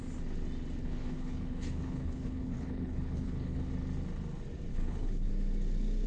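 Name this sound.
bus engine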